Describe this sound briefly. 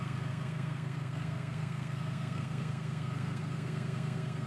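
Toyota Camry's 2.2-litre four-cylinder engine, fitted with a heat-wrapped exhaust header, idling steadily and loudly at an even, unchanging speed.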